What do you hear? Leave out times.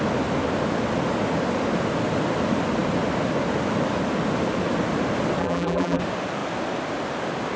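Loud, steady rush and roar of a big whitewater rapid pouring over ledges.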